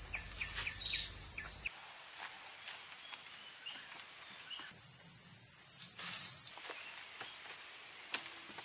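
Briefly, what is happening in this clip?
Outdoor ambience: a steady high insect drone with scattered bird chirps.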